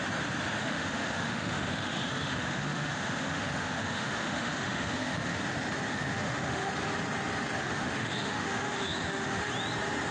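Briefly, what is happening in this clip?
Rushing water of a small mountain stream cascading over rocks, a steady, even roar.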